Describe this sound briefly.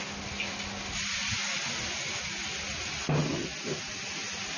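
Chicken pieces sizzling in a hot cast iron frying pan.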